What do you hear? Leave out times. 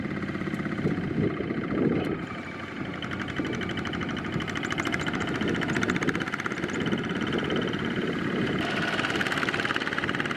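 Single-cylinder diesel engine of a Kubota ZT155 power tiller running steadily while pulling a loaded rice trailer through sticky mud.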